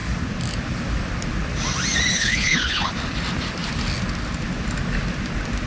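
Fishing rod and reel being worked while playing a hooked carp: faint, steady low handling and reel noise, with a brief wavering high whine about one and a half seconds in.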